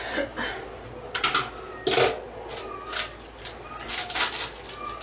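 Kitchen items being handled on a counter by the sink: an irregular run of clicks, knocks and clatter, the loudest knock about one and a half seconds in.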